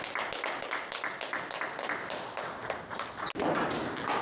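Table tennis rally: the celluloid-type ping-pong ball clicks sharply off the rackets and the table, several times a second. The clicks stop about three and a half seconds in and a steadier noise of the hall takes over, with one more click shortly after.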